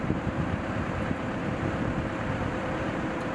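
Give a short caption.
Steady engine drone with a faint constant hum, and wind buffeting the microphone.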